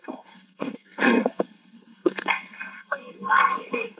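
Brief, indistinct snatches of a voice, not clear words, in short separate bursts about a second in and again near the end.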